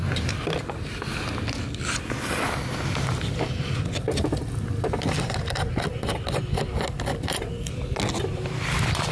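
Handling noise from a camera rig on a plastic pole as it is picked up and moved: irregular clicks, knocks and rubbing, several of them sharp, over a low wind rumble on the microphone.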